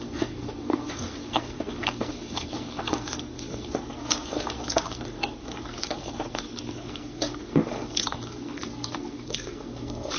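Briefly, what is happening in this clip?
Close-up chewing: a person biting and crunching crisp fried naem (Thai fermented pork and chicken wings fried with garlic and chilies), with many small sharp crunches over a faint steady hum.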